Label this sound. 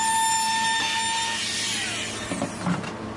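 router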